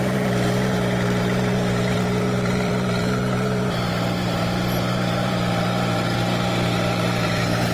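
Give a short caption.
Sonalika DI-42 RX 4x4 tractor's diesel engine running steadily as it works through deep paddy-field mud.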